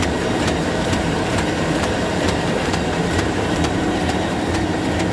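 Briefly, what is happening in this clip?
Roll-to-sheet separator machine running: a steady mechanical hum with a fast, even clicking clatter as the printed sheets are fed through and stacked.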